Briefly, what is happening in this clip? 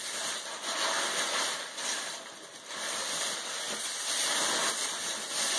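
Rustling and crinkling of paper and packaging as gifts are taken out, rising and falling in several swells.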